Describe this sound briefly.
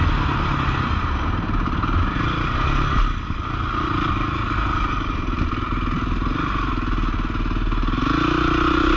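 Motorcycle engine running throughout on a trail ride, its pitch rising and falling several times as the throttle opens and closes.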